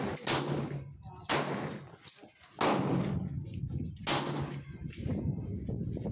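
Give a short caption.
Gunshots on a shooting range.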